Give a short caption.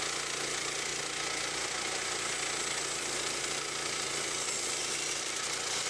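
Woodland Mills HM122 portable bandsaw mill running steadily, its gas engine driving the band blade as the head is pushed through a log.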